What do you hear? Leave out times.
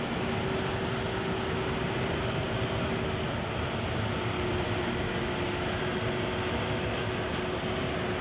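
Jet airliner engines running: a steady noise with faint steady whining tones above it.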